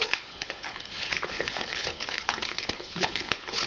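Latex modelling balloons being handled and twisted by hand: irregular rubbing, crinkling and crackling of the inflated latex, with a couple of brief squeaks.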